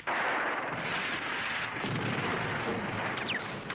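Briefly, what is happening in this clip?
Battle-scene gunfire from rifles and submachine guns.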